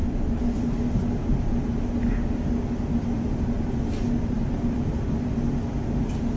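Renfe series 470 electric multiple unit running along the line: a steady low rumble with a constant hum, and a few brief clicks.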